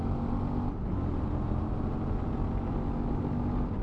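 Suzuki V-Strom 650 XT's 645 cc V-twin engine running steadily at cruising speed on the road, its engine note level apart from a brief dip about a second in, under a heavy low rumble of wind and road noise.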